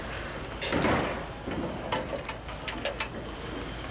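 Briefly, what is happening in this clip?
Building-site noise.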